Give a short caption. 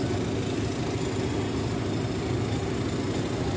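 Steady low hum of a running engine, without pause.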